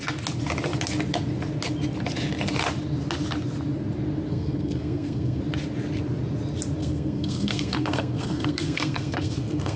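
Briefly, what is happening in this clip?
Paper sticker sheets and planner pages being handled, crinkling and rustling, with scattered light clicks and taps as stickers are peeled off with tweezers and pressed down. A steady low hum runs underneath.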